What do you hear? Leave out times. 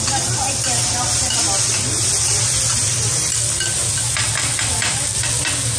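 Food sizzling on a steel teppanyaki griddle while two metal spatulas turn and push the pieces, over a steady low hum.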